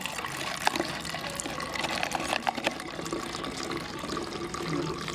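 Milk pouring from a carton into a plastic bottle, a steady splashing fill with scattered small clicks.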